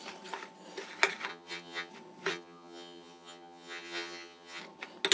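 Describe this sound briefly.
Wire whisk stirring a stiff, mostly dry semolina-and-flour mix in a plate, with scattered clicks and scrapes of the wires against the plate.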